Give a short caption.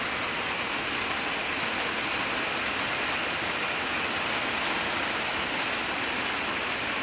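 Heavy rain falling in a steady downpour, hissing evenly on leaves and surfaces.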